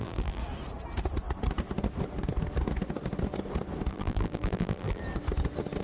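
A fireworks display going off: dense rapid crackling and popping over repeated low booms of bursting shells.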